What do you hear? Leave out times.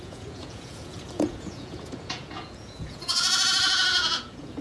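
Zwartbles lambs bleating: six high, wavering bleats in three pairs, with short quiet gaps between.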